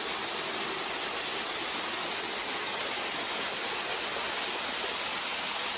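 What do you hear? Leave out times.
Small waterfall cascading down a rock face into a pool.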